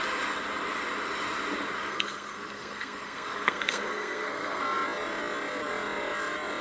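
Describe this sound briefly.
City street traffic ambience, played through computer speakers and re-recorded.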